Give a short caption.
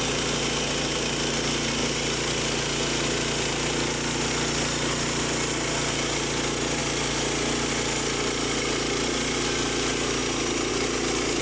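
Woodland Mills HM122 portable bandsaw mill running steadily, its gas engine under load as the band blade cuts through a pine log.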